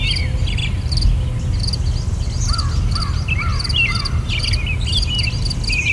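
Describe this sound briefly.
Crickets chirping in a fast, even pulse, with many short, high, falling chirps over it and a low rumble underneath. The sound runs on unbroken.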